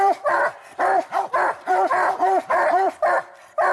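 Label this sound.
dog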